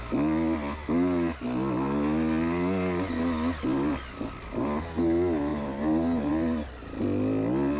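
Two-stroke engine of a Beta 125 RR Racing dirt bike ridden hard: revs climbing and falling again and again, with many quick throttle chops.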